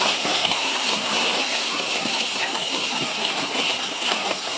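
Steady stream of water poured from a plastic bucket onto mud-covered fish in a woven bamboo basket, splashing over the fish and mud.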